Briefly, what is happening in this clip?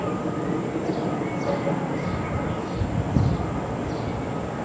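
Outdoor ambience.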